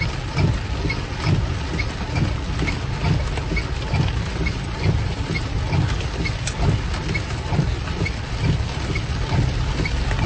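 Car cabin noise while driving on a rainy road: a loud, steady low rumble of engine, tyres and wind, with a faint regular ticking about twice a second.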